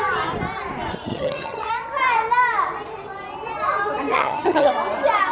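Several young children's voices chattering and calling out at once, overlapping.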